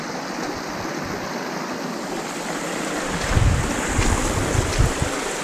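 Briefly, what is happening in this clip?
Rainwater runoff rushing down a flooded trail over rocks and logs, a steady wash of water, with repeated low thumps.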